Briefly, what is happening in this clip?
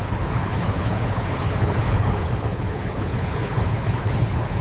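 Wuppertal Schwebebahn Generation 15 suspension railway car running along its overhead rail.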